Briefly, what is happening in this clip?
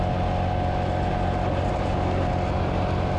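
Italika D125 125cc mini scooter engine running at a steady cruising speed.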